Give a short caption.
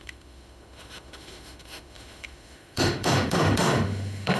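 Hand work on a leather-covered wooden scabbard core: a run of short rubbing strokes, scattered small handling clicks.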